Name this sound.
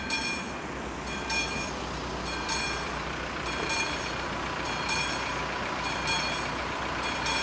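crossing bell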